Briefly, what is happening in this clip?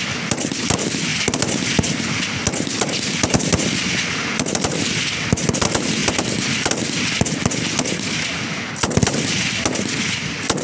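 Several rifles firing from the prone position at once, single shots overlapping irregularly, their reports echoing and running together into a continuous rumble.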